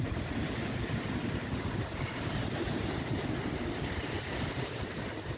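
Surf breaking and washing onto a sandy beach, with wind buffeting the microphone in a low, uneven rumble. The hiss of the surf swells in the middle.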